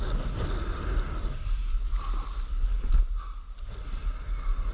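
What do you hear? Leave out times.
Wind buffeting the microphone of an action camera held just above rough sea, giving a deep steady rumble, mixed with choppy waves splashing and sloshing around a stand-up paddleboard.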